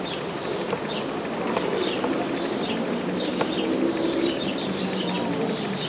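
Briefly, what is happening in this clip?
Small birds chirping, many short high calls in quick succession, over a faint low steady hum.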